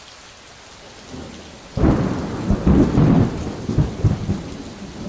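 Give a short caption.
Heavy rain hissing.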